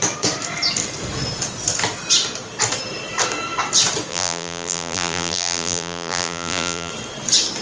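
A flock of babblers feeding on a tabletop: irregular sharp taps of beaks pecking crumbs off the table, wing flutters as birds hop and fly on and off, and short high chirps.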